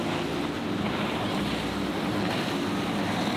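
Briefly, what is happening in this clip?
Powerboat engines running hard as boats pass, over steady wave and wind noise.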